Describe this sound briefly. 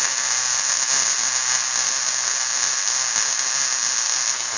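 MIG welder's arc crackling steadily as steel box section is stitch-welded into a rusted van door channel.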